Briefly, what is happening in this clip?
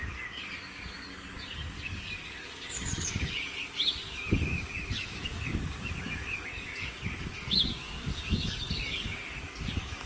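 Songbirds chirping and trilling.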